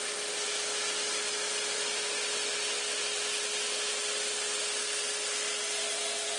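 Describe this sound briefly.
Belt grinder running steadily, its abrasive belt hissing over a steady whine as the edge of a large Bowie knife is sharpened on the slack part of the belt.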